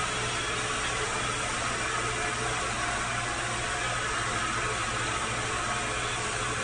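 Tormach PCNC 1100 CNC mill cutting aluminium with a small end mill: a steady hiss with a faint low hum and faint steady tones.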